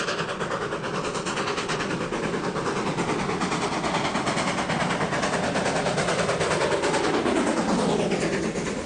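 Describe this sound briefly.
Baldwin AC16 steam locomotive approaching and passing close by, its running sound building steadily louder.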